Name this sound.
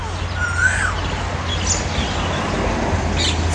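bird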